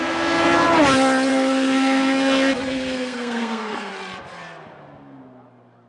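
Gloria C8P Evo hillclimb prototype's Suzuki Hayabusa inline-four motorcycle engine at high revs as the car passes. It is loudest about a second in, where its pitch drops sharply, then holds a steady note and fades away as the car drives off.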